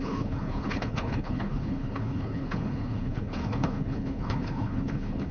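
Steady low hum inside a parked car with the ignition on, with scattered faint clicks and short chirps.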